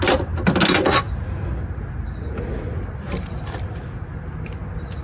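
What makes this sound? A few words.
ratcheting wrench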